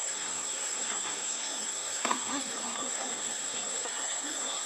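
Steady high-pitched insect drone of cicadas or crickets, with a faint click about two seconds in.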